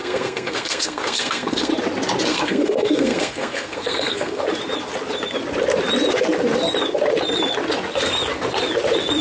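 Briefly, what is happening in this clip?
Domestic fancy pigeons cooing continuously, several birds overlapping.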